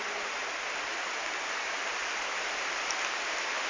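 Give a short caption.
Heavy rain falling steadily on trees and foliage, a dense even hiss.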